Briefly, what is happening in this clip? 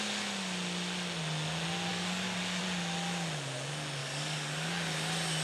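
International Harvester pulling tractor's engine running hard, with a high whine that climbs steadily in pitch for most of the time.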